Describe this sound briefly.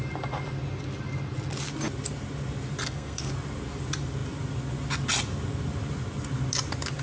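Scattered clicks, taps and short scrapes of kitchen tools and containers being handled.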